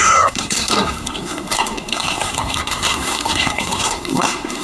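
A short falling vocal exclamation at the start, then scattered small clicks and scrapes of a blade cutting through a Furby toy's fur and plastic.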